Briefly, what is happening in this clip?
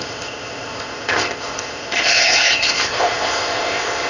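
Burning charcoal embers clinking and scraping onto the steel lid of a large biryani pot as they are pushed on with metal tongs.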